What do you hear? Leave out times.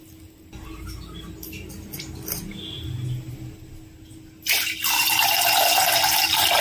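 Water poured from a cup into a stainless steel saucepan, splashing on the pan.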